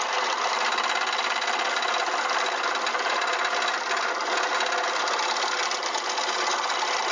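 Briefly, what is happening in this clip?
Electric scroll saw running steadily, its reciprocating blade cutting through a thin wooden strip.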